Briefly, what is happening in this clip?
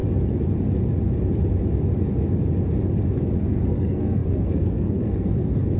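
Steady, loud low rumble of engine and airflow noise inside an aircraft cabin in flight.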